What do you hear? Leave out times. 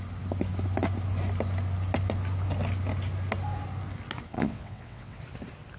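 Macaques feeding and moving about: scattered small clicks and crackles over a steady low hum.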